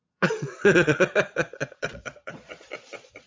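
A person laughing: about half a second in, a quick run of loud, breathy laughs.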